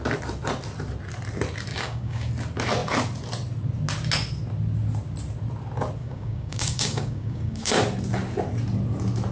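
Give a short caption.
A knife cutting and tearing through packing tape and plastic wrapping, with crinkling, rustling and scattered sharp clicks.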